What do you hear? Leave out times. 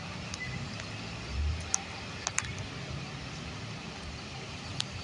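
Mercedes-Benz OH 1526 coach's diesel engine running at low revs as the bus creeps forward in stop-and-go traffic, a steady low rumble.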